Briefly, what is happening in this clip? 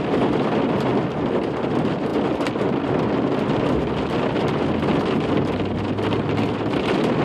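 Heavy rain beating on a car's roof and windshield, heard from inside the car, a dense steady patter full of sharp drop hits.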